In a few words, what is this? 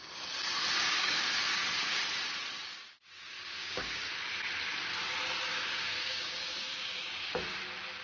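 boiling syrup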